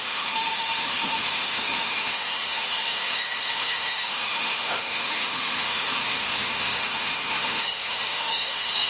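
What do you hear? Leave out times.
Large vertical sawmill band saw running steadily and cutting lengthwise through a log as it is pushed past the blade, a continuous dense cutting noise with a faint steady whine.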